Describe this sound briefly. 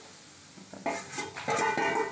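Metal spoon scraping and tapping whole spices and cashews off a steel plate into hot oil in a kadai.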